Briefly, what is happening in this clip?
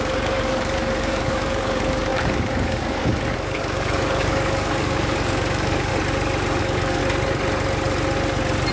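Farm tractor's diesel engine running steadily under load while pulling a spring-tine cultivator through soil.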